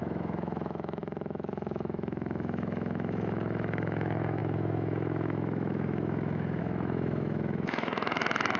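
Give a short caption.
CV-22 Osprey tiltrotor's twin proprotors and turboshaft engines, first as a steady pitched drone as it approaches.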